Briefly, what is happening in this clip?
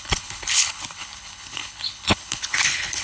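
Pokémon trading cards being handled and slid over one another in the hands, giving a few scattered faint papery flicks and brushes.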